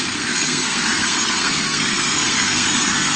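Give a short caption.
Helicopter running on the ground with its rotor turning, a steady noise with a faint high whine.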